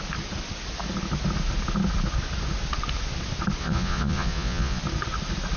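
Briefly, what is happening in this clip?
Footsteps on a rocky, leaf-strewn mountain trail: irregular steps and knocks.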